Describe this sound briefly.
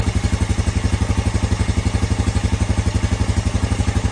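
A few light clicks and rattles.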